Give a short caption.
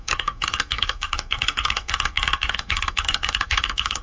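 Steady typing on a Mode65 mechanical keyboard with stock, unlubed SP-Star Meteor White linear switches in an aluminum plate and GMK Darling clone keycaps, a quick run of key clacks. It comes in four stretches with short silent breaks between them, each stretch a different mounting setup (top mount or stack mount, with or without PCB foam).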